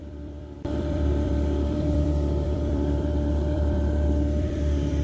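Boat motor running steadily with a constant hum. It gets suddenly louder about a second in.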